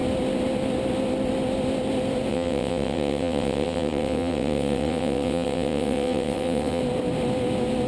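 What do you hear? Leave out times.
Sport motorcycle engine running at a steady, high engine speed while riding, heard from the bike itself over a rushing haze of wind and road noise.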